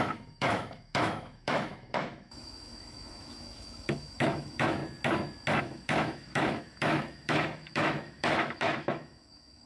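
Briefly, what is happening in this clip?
Claw hammer driving nails through a wooden batten into wooden planks.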